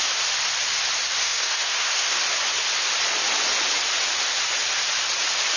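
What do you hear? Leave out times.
Loud, steady rush of wind over a camera mounted on the outside of a gyroplane in flight.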